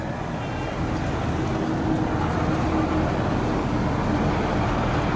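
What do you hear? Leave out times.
Fire-rescue truck siren wailing.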